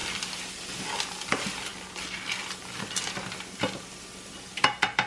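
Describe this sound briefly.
Frozen peas, corn and carrots sizzling with onion in butter in a nonstick frying pan as a plastic spatula stirs and scrapes through them.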